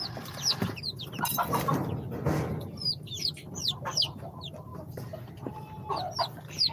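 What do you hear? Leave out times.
A brood of day-old chicks (Ispenç, Brahma, bantam Cochin and Sultan breeds) peeping: many short, high, falling cheeps overlapping one another.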